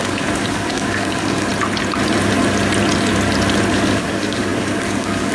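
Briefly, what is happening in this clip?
Battered cauliflower florets deep-frying in hot oil.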